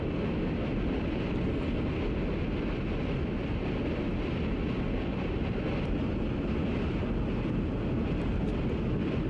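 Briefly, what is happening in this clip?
Interior noise of a vehicle driving in high winds: a steady rush of wind and road noise.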